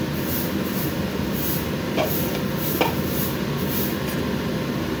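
Steady rushing hiss of a gas burner under a pan of broth simmering beneath a glass lid, with two brief clinks a little over one and a half and two and a half seconds in as the lid is handled.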